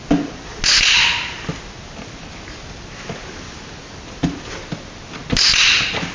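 A dog-training clicker clicks twice, about four and a half seconds apart, each a sharp snap marking the puppy's behaviour on the platform for a treat. Fainter low knocks sound in between.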